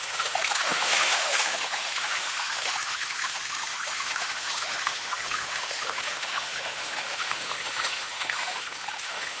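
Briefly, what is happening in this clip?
Shallow water flowing and trickling steadily in a running current.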